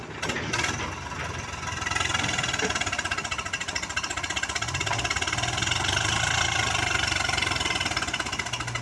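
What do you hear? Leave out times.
Diesel engines of a JCB 3DX backhoe loader and a Swaraj 742 tractor running while earth is loaded into the tractor's steel trolley.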